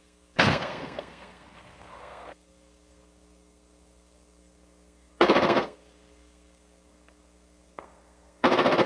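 Three short bursts of tank machine-gun fire, each about half a second long, a few seconds apart. The first rolls on in a long echo for about two seconds. A steady low hum runs underneath.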